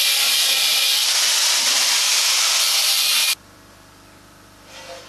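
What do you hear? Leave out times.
Angle grinder grinding steel.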